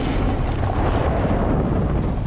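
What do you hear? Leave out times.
Wind rushing over the microphone during a fast snowboard descent, with the board scraping over packed, tracked piste snow. It is a loud, steady noisy rush with a heavy low rumble that swells and eases a little with the turns.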